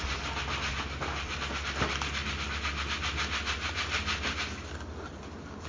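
Palm-leaf strips rubbing and rustling against each other as a ketupat casing is woven by hand, over a low steady hum. The rustling falls away about four and a half seconds in.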